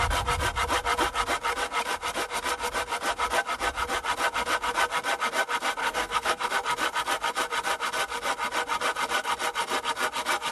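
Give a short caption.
Hand saw cutting through a wooden pole in fast, steady back-and-forth strokes.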